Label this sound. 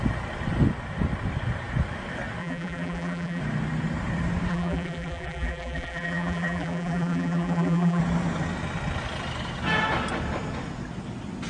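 truck engine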